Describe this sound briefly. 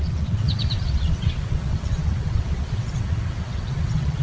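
Steady low rumble of wind on the microphone.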